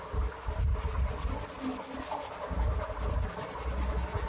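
Red felt-tip sketch pen scribbling rapidly back and forth on paper, colouring in a small area: a faint, even run of quick scratchy strokes starting about half a second in, with soft low thumps under it.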